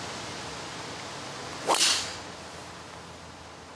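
A golf driver striking a teed-up ball on a full tee shot: one sharp crack about two seconds in, with a short ringing tail.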